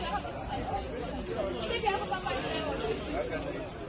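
Indistinct chatter: several people talking at once, no words clear, over a low steady background rumble.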